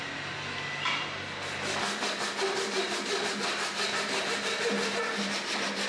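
Hand saw cutting lengthwise into the end of a wooden shaft, a steady run of rasping strokes that starts about one and a half seconds in.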